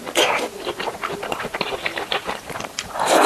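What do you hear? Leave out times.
Close-miked mouth sounds of eating steamed scallops with vermicelli noodles: wet slurping as the noodles are sucked up.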